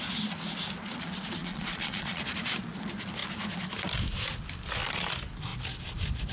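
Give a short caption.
Microfiber wash mitt and soft detailing brushes scrubbing through wet snow foam on a car's front bumper vents and grille.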